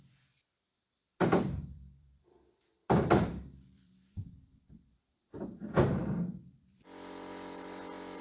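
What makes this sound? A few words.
sandblaster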